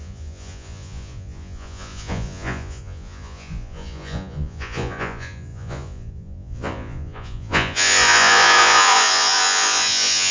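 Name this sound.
angle grinder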